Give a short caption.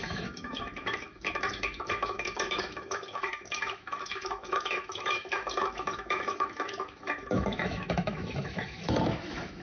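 Water dripping through the coffee grounds of an aluminum dripolator: a faint, irregular patter of drops falling into the lower pot.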